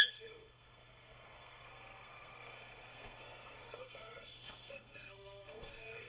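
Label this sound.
squeak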